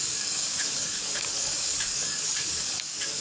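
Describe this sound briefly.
Model Engineer beam engine running slowly on about 15 psi with the throttle slightly closed.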